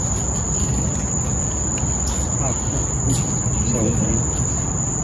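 Night insect chorus, a continuous high-pitched trill held on one pitch, over a low rumble.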